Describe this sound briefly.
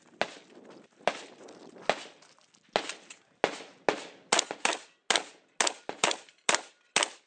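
A string of gunshots during a timed 3-gun competition stage, with dozens of shots fired singly and in quick pairs and short pauses between groups. The steel targets ring on hits.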